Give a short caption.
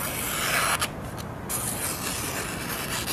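A very thin, hard CPM 10V knife edge slicing through phonebook paper in several separate strokes, each a faint papery hiss: a paper-slicing test of the edge's keenness.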